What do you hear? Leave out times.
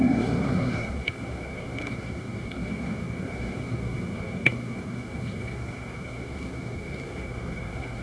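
Water swished gently around a black plastic gold pan as concentrates are worked down to show the gold, with a few small clicks over a low steady hum.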